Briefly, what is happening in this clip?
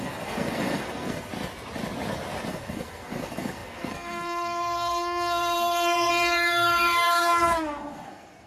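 Indian Railways express coaches passing close by at speed, their wheels clattering rhythmically over the rail joints.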